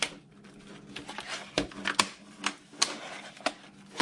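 Sharp plastic clicks and knocks as a laptop's bottom cover panel is pressed and snapped back into place on the base, about eight irregular clicks over a faint steady hum.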